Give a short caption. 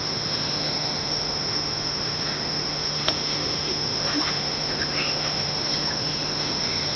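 Steady high-pitched chorus of crickets, faint throughout.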